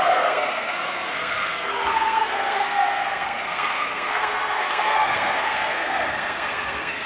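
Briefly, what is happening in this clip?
Echoing sound of a badminton match in a big gym: voices and shouts from players and teams, with sharp racket hits on the shuttlecock and thuds of shoes on the wooden court floor.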